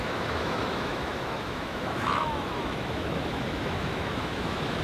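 Steady rush of surf breaking on a beach, with a brief higher-pitched sound a little over two seconds in.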